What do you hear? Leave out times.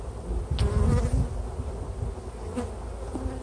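Honeybees buzzing in flight around an open hive box while a colony is being put into it, the buzz rising and falling as bees pass near. Low rumbling swells come and go.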